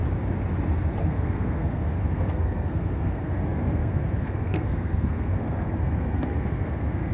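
Steady low outdoor rumble with a few faint clicks.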